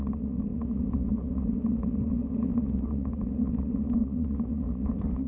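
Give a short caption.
Electric bike rolling along a paved path, heard as a steady rumble of tyre noise and wind buffeting on a handlebar-mounted camera, with a few light knocks.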